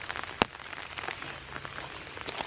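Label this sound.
rain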